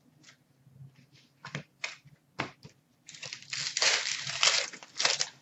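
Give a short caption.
A 2017-18 Upper Deck hockey card pack's foil wrapper being torn open and crinkled: a few short crackles.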